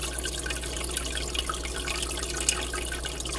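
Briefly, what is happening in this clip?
Aquarium water trickling and dripping steadily, with a few louder drips, over a low steady hum.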